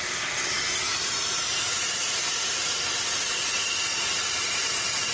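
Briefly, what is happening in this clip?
Oxy-fuel cutting torch hissing steadily as its flame and oxygen jet cut through rusted steel plate.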